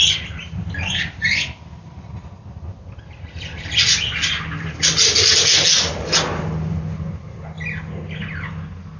Sound effects > Animals
Parrots - Budgerigar; Small Flock Chirping and Flapping Wings.
Recorded with an LG Stylus 2022 at Wild Georgia Safari Park in Aline, Georgia. A small flock of budgies, known colloquially as parakeets, chirp and flutter. These small Australian birds are one of the most commonly-kept pet birds.